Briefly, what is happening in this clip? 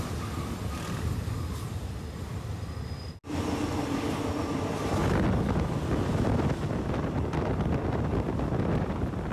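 Passenger train in motion, heard from an open carriage door: a steady rumble of wheels on the track mixed with wind on the microphone.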